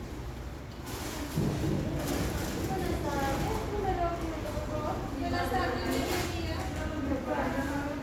Cl., Bogotá, Colombia - MARKET D1 - STREET 166 - TUESDAY 4:30PM
Market D1, in the afternoon. You can hear the sound of the cash registrer, people talking and walking, you can occasionally hear the cars passing outside. There are knocks from the organizers of the place in the background. Sound of coins and cash register. The falling of a coin sounds and finally, the sound of packaging.